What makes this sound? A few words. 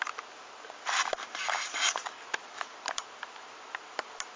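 kitten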